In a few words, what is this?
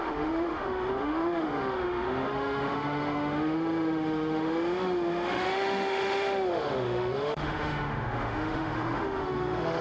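race car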